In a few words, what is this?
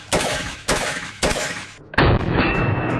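shotgun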